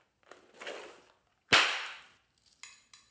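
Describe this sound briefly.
A filled rubber balloon being handled, snipped open and emptied of its green glitter into a glass tray: bouts of crinkling and rustling.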